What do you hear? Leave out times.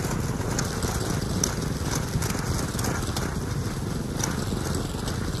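Walk-behind gas string trimmer running steadily as it is pushed through thick, tall grass, mixed with wind rumble on the microphone.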